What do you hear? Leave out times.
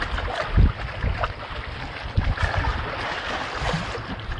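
Wind buffeting the microphone in uneven low gusts over the running water of a shallow stream.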